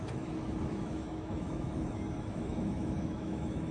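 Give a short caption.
Rubber two-roll mixing mill with its automatic stock blender running.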